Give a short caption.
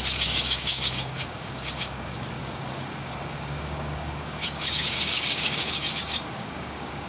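Barn swallows chirping: short high chirps scattered throughout.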